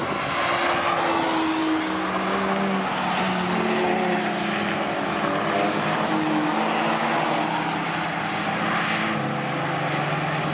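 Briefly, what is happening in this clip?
Several cars' engines at once, driven hard through a corner at the Nordschleife. Their notes overlap and rise and fall as they ease off, shift and accelerate out.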